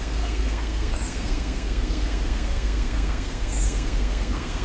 Köpenick, Berlin - at the river Wuhle
Berlin Köpenick, at the river Wuhle, ambience, passing-by freight train, nothing to hear from the river itself.
(Sony PCM D50, DPA4060)